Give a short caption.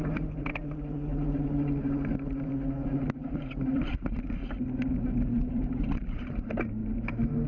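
A mountain bike rolling along a paved bike path, its knobby tyres giving a steady hum over wind noise on the camera. There are a few sharp knocks from bumps in the surface.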